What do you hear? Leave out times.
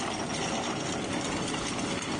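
Excavator-mounted hydraulic drum cutter grinding into weathered rock: a steady, loud grinding with a dense crackle of the cutter picks on stone, over the excavator's running engine.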